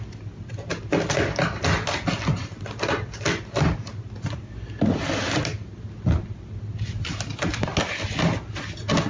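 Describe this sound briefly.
Plastic wrap and packing straps being pulled and cut off a cardboard box: crinkling and rustling in several stretches, with many sharp clicks and snaps throughout.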